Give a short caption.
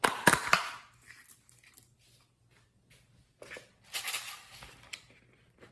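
Small plastic containers of sequins and glitter being shaken and tapped out over a glass tray, the loose pieces rattling inside and spilling out, with sharp plastic clicks and snaps from handling the containers.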